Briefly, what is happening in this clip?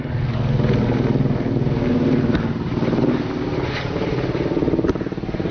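Helicopter flying low overhead.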